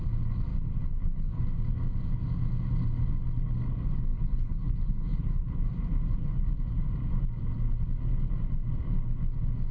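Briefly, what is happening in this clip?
ATV engine running steadily at cruising speed, with tyre noise on gravel and wind noise over it.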